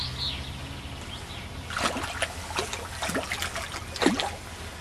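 A hooked fish thrashing and splashing at the water's surface beside the bank as it is played on a fishing pole, a run of short splashes from about two seconds in.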